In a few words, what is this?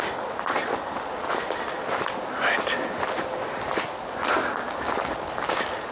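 footsteps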